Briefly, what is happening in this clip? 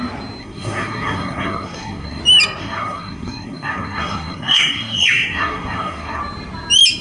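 Oriental magpie-robin (kacer) singing.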